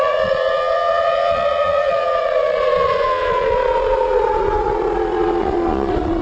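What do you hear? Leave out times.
Civil defence siren wailing.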